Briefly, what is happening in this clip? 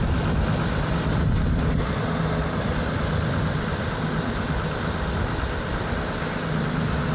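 Cummins 6.7-litre turbo diesel running at a steady raised idle to drive the PTO hydraulic pump while the bucket boom is raised.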